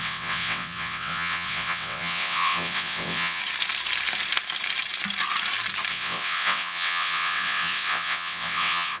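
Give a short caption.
Rice-paper-wrapped rice cake and sausage skewers and boiled eggs sizzling in olive oil in a nonstick frying pan, with light taps of a spatula as they are turned.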